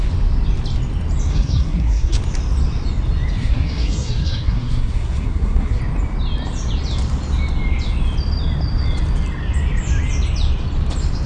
Mariborski otok, river Drava, tiny sand bay under old trees - tree branches descend, touching water surface
just after rain has stopped, slow walk